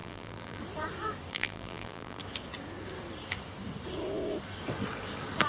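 A handful of sharp, short clicks at irregular intervals over a faint outdoor background, with a bird cooing in low repeated notes now and then.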